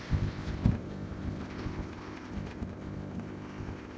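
Aerial fireworks going off, with two sharp bangs, one about half a second in and another about two seconds later, over the steady rushing noise of the waterfall.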